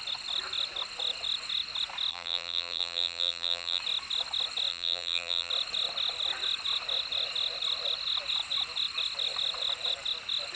江山樂活, 埔里鎮桃米里 - Frogs chirping and Insects called
Frogs chirping, Insects called, Bird sounds, Dogs barking
Zoom H2n MS+XY